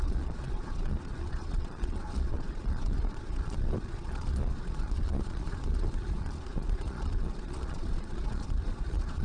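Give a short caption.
Steady low wind rumble on the microphone of a bicycle-mounted camera, mixed with the hiss of the bicycle's tyres rolling on asphalt at riding speed, about 25 km/h.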